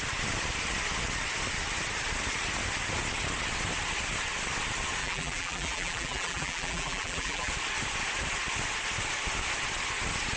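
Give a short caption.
High-speed film slitting and rewinding machine running: a steady hiss of plastic film travelling over the rollers and winding onto the rewind shafts.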